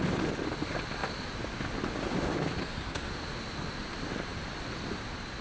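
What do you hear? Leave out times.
Night-time outdoor ambience: a steady high trill of insects over a soft background hiss, with scattered crackles and clicks.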